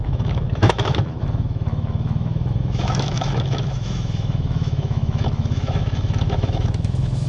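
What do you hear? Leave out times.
2021 Honda Foreman Rubicon 520 ATV's single-cylinder engine running steadily under load while its Kolpin X-Factor plow blade pushes and scrapes through heavy snow.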